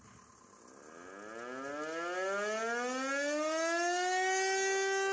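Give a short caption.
Outdoor warning siren sounding a test.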